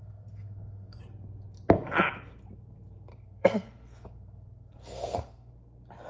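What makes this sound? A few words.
cough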